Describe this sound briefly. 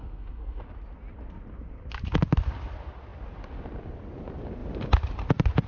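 Aerial firework shells bursting one after another in a display.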